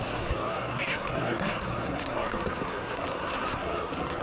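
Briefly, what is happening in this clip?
Cardboard trading-card box being opened and its foil-wrapped packs handled: scattered clicks and crinkles over the steady chatter of a crowded hall.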